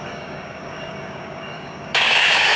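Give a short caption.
Norfolk Southern diesel locomotives working as a mixed freight train starts to move.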